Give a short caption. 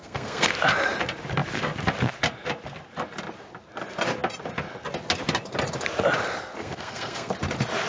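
Aluminium extension ladder knocking and clattering as a man climbs it carrying a boxed RV rooftop air conditioner, the box bumping and scraping against the rails: a run of irregular sharp knocks with rustling between them.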